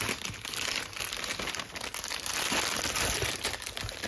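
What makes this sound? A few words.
plastic bag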